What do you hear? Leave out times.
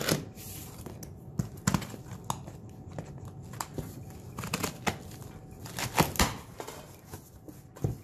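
Sealed cardboard shipping box being torn open: packing tape ripping and stiff cardboard flaps scraping and flexing, with irregular sharp rips and knocks.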